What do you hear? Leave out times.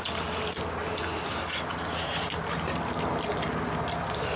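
Close-up eating sounds: chewing and sucking meat off gamjatang pork back bones, with chopsticks clicking against bowls and plates.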